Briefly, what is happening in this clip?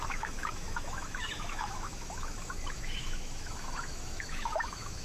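Giant otters in the water.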